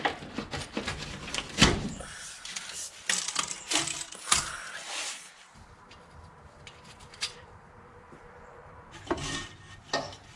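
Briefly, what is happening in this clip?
Hand tools and metal engine parts clanking and knocking as a turbocharger and its intake pipe are unbolted and lifted off an engine, with a socket ratchet clicking on the bolts.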